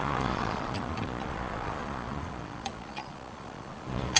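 A low rushing noise that swells and slowly fades, then a quick run of sharp metallic clicks near the end as the air fitting on the rifle's breech is handled.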